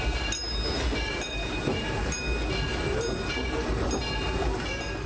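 Disneyland Railroad steam train running along the track: a steady rumble with a ringing clack about once a second.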